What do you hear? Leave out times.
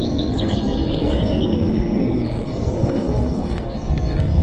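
Steady footsteps and rustle of movement along a dirt forest path.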